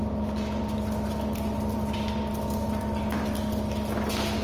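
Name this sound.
machinery hum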